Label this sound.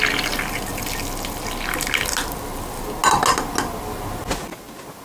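water pouring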